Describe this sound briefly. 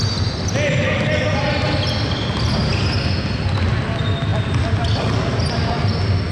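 Basketball game on a hardwood gym court: the ball bouncing as players dribble, sneakers squeaking in short high chirps, and players calling out, all echoing around the large gym.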